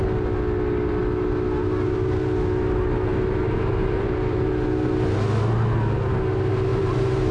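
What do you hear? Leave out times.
Yamaha 200 hp outboard motor running steadily at speed, a continuous droning hum that shifts slightly in pitch a couple of times, over the rush of wind and water.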